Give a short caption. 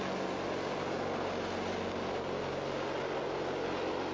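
Tupolev Tu-95 bomber's four turboprop engines, with their contra-rotating propellers, running at high power on the takeoff roll: a steady drone with several humming tones that slowly shift in pitch as the aircraft moves along the runway.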